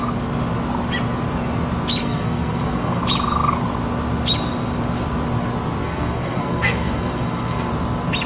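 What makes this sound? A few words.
chirps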